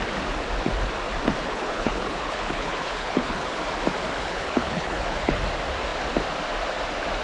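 Steady rushing of river rapids, with footsteps on the trail about every two-thirds of a second.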